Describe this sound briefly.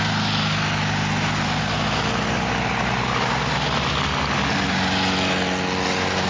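Classic car engines revving as the cars slow for a climbing corner and accelerate out of it, the engine notes rising and falling.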